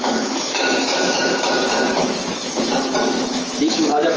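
An egg frying in hot oil in a metal wok, sizzling steadily, while a metal spatula scrapes and clinks against the pan as the egg is turned over.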